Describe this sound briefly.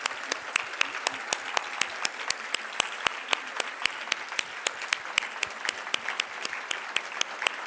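Audience applauding.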